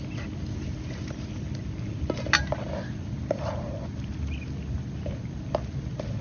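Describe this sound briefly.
A steady, high insect drone over quiet outdoor background.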